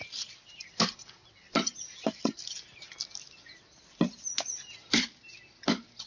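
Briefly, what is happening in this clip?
A large knife chopping chicken into pieces on a round wooden log block.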